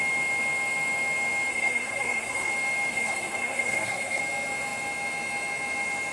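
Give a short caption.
Selective soldering machine running, a steady machine hum with a constant high-pitched whine, while its solder nozzle works along a circuit board's through-hole pins.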